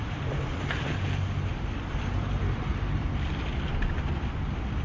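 Street traffic noise with steady low rumble, and wind buffeting the microphone.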